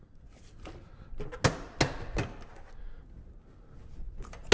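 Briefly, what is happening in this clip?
Rummaging in garage storage cabinets for a bottle: several sharp knocks and clunks of cabinet doors and containers.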